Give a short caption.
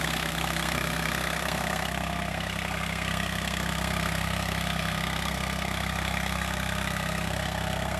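John Deere 855 compact tractor's three-cylinder diesel engine idling steadily, heard up close at the open engine bay.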